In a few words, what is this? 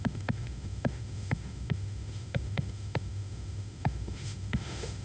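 stylus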